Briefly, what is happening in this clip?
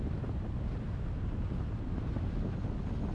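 Steady wind noise on the microphone of a moving car, a low rumble with road and tyre noise mixed in.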